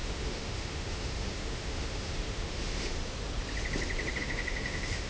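Steady outdoor bush background hiss and low rumble, with a rapid pulsed trill from a wild animal starting about three seconds in, about ten pulses a second for under two seconds.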